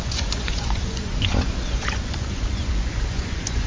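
Low, steady wind rumble on the microphone at the water's edge, with a few faint clicks and short faint chirps over it.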